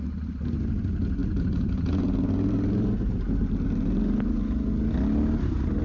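Can-Am ATV's V-twin engine running on a trail ride, its pitch rising and falling with the throttle and getting louder about half a second in.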